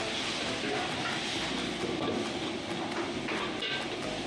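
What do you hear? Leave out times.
Metal ladle stirring and scraping in a wok.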